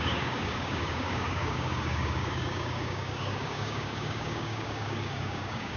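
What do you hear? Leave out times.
Diesel bus engine running with a low steady drone, over general traffic noise.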